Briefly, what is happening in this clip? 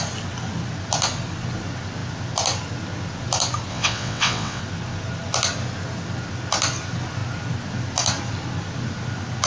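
Computer mouse clicking.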